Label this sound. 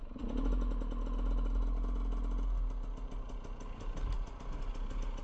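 dirt bike engine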